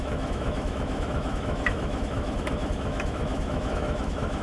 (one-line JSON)
{"title": "Severodvinsk, Russia - locomotive", "date": "2013-01-06 18:15:00", "description": "Engine sound of the locomotive.\nrecorded on zoom h4n + roland cs-10em (binaural recording)\nЗвук работающего двигателя локомотива.", "latitude": "64.54", "longitude": "39.77", "altitude": "7", "timezone": "Europe/Moscow"}